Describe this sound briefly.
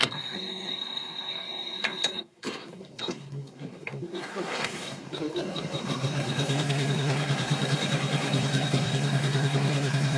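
Janome 500E embroidery machine stitching.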